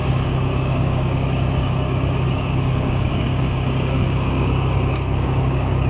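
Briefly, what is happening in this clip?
Diesel engine of a farm machine idling steadily with a constant low hum, unchanging throughout.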